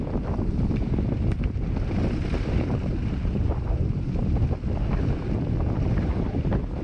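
Wind buffeting the action camera's microphone as a mountain bike rolls fast down a loose gravel trail, with tyre crunch and short rattles from the bike over small bumps.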